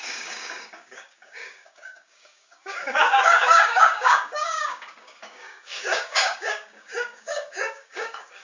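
Men laughing together at a table: a loud burst of laughter about three seconds in, followed by shorter bouts of laughter that trail off near the end.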